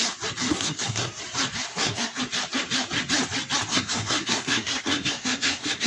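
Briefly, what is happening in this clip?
A dry flannel cloth rubbed fast back and forth along a taut old-coin jewellery chain, which lies on a wooden bench, as the final polish after polishing compound.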